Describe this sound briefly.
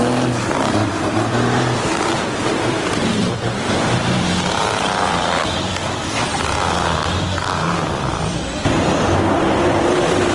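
Heavy diesel trucks pulling away one after another, engines revving up and dropping back as they work through the gears.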